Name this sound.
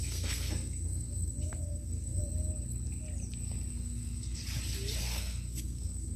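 oars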